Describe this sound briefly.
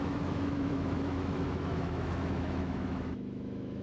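Car engine heard from inside the cabin, revving hard under full-throttle acceleration, its pitch climbing and breaking at gear shifts.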